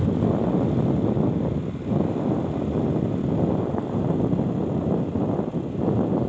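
Wind and road noise on a moving two-wheeler: a steady, flickering rumble buffeting the microphone.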